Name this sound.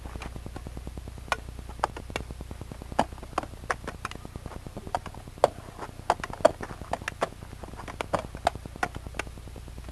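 fighting stick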